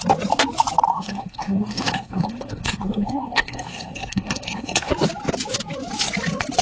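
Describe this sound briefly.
Scattered light clicks and knocks of a Mercedes M272's oil filter housing cap and paper filter element being handled and fitted together.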